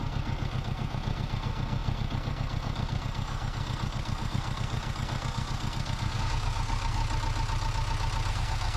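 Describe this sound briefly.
Sailboat's inboard engine running at a steady idle with an even, rapid throb, its raw-water cooling pump turning on a freshly fitted impeller.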